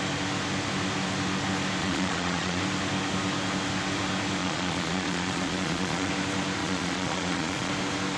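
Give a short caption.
The spherical airship's Rotax 912 flat-four aircraft engines running steadily in flight, heard from inside the cockpit as a constant, even drone with a steady hum.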